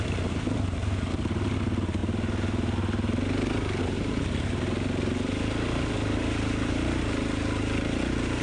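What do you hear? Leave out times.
Single-cylinder four-stroke dirt bike engine running close to the microphone, its note rising and falling as the rider works the throttle and gears over a muddy trail.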